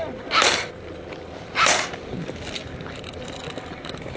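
Airsoft rifle firing three single shots, sharp cracks in the first two seconds, the last about a second after the second; after that only faint ticks and rustling.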